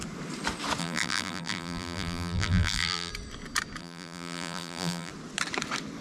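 A scatter of light clicks and knocks, like gear being handled, with one sharp, much louder clack about two and a half seconds in that rings briefly.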